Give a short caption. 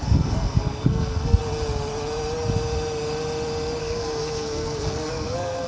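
Parrot Anafi quadcopter's propellers whining at a steady pitch in flight.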